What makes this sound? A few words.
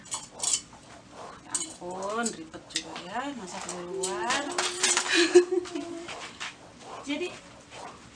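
utensils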